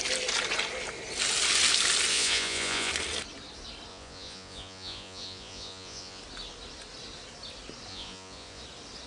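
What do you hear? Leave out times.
Water trickling and splashing.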